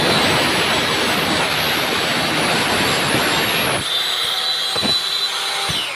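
Mitre saw's blade cutting a mitre through an aluminium tube: a loud harsh cutting noise for about four seconds. Then the blade spins free with a steady high whine, a couple of knocks, and it winds down in falling pitch near the end.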